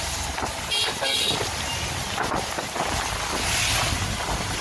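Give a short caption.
Steady low engine rumble with wind noise on the microphone, from riding in a moving vehicle.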